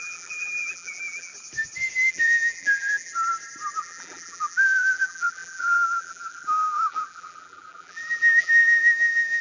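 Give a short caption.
A whistled tune: a single whistle line stepping between held notes and short phrases, with a slight wavering vibrato, over a steady high hiss.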